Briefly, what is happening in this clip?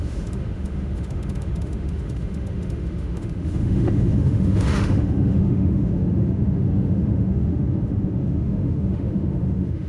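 Boeing 787-8 cabin rumble of engines and airflow on final approach, slowly growing louder.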